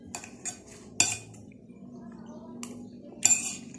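Metal spoon clinking and scraping against a plate while scooping food, about five sharp strikes; the loudest come about a second in and near the end.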